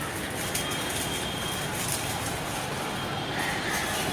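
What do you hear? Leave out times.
Steady background hum with faint scattered clicks.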